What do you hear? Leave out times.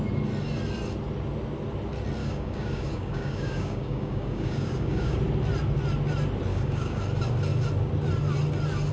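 Electric nail drill (e-file) running with its bit against a fingernail, a steady motor hum with a light rasping as it files the nail.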